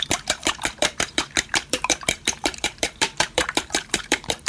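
Raw eggs being beaten by hand in a bowl with a metal utensil: a fast, even clicking of metal against the bowl, about seven strokes a second.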